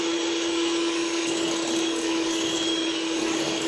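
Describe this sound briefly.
Electric hand mixer beating eggs as sugar is added. Its motor starts up with a rising whine and settles at a steady pitch.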